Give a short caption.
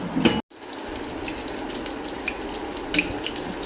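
Potato cutlets shallow-frying in hot oil in a frying pan.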